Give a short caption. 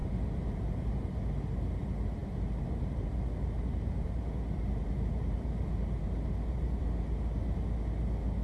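Steady low road and wind noise of a car driving on a snow-covered road in strong wind, heard from inside the cabin.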